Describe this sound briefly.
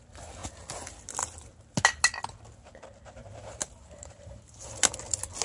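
Dry twigs and dead leaves crackling and snapping underfoot and against the body while pushing through dense brush.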